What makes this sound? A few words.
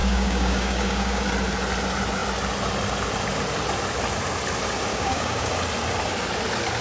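vehicle engine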